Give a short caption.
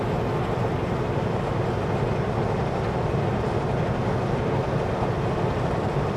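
Kenworth W900L semi truck driving down the highway: a steady diesel engine drone with road noise.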